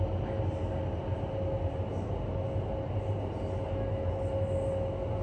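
Steady roar of an indoor skydiving wind tunnel's fans and rushing airflow, heard through the flight chamber's glass wall, with a steady hum running through it.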